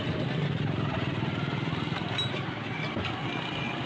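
A vehicle engine running close by, a throbbing rumble amid street traffic noise, loudest about a second in. A single light click sounds about three seconds in.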